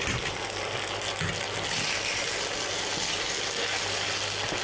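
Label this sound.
frying food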